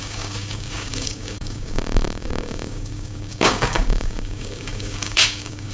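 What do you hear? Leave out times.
Blocks of dyed gym chalk crushed and crumbled in bare hands.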